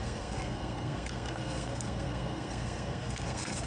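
Paper bills and envelopes being handled: a few light rustles and clicks over a steady low background hum.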